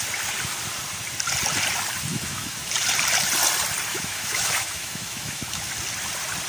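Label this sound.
waves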